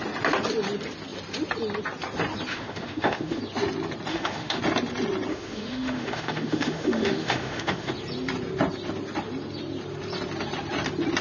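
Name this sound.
pigeon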